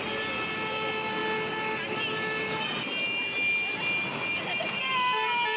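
Vehicle horns sounding in busy street traffic: one long steady horn for about two and a half seconds, then a second, higher-pitched horn from about four and a half seconds in, over a constant traffic din.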